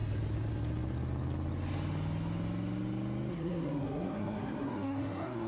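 Car engine pulling away and accelerating hard: the engine note rises steadily, drops once at a gear change about five and a half seconds in, then starts climbing again.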